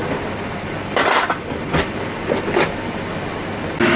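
A steel pot of water with ginger and brown sugar boiling on a stove: a steady hiss with a few short knocks or pops, the first about a second in and others near three seconds.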